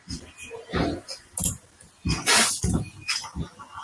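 Computer keyboard keys pressed in an irregular series of clicks, the text cursor being stepped along a line of code with the keys.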